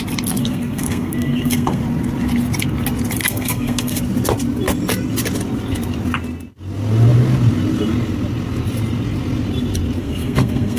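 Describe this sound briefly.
Crinkling and crackling of foil and plastic clay wrappers and clicks of a plastic egg-shaped container being handled, over a steady low background hum.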